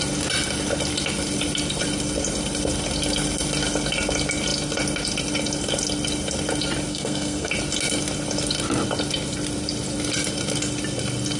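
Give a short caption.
An egg frying in oil in a covered skillet, a steady soft sizzle, under a steady low hum. Scattered light taps, clicks and rustles come from tortillas being handled on plates and from a paper towel.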